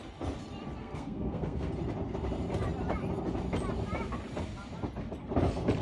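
Passenger train coach wheels running over the rails and crossing through points and the diamond crossing, heard from the open coach doorway: a steady rumble with irregular wheel knocks, the loudest cluster near the end.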